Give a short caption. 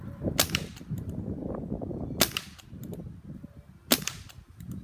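Five shots from a .177 Benjamin Wildfire PCP air rifle.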